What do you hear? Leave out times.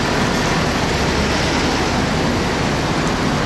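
Strong wind blowing on the microphone: a steady loud rush with a churning low rumble, rising and falling a little but never stopping.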